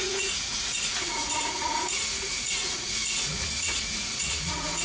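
Battery-run plastic toy train playset running, its mechanism clicking evenly about twice a second. A steady tone sounds at first and stops about half a second in.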